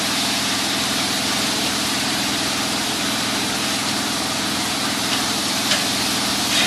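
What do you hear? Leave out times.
Engine of a power-washing rig running steadily at a constant speed, under the even hiss of water spraying from a hand-held wand.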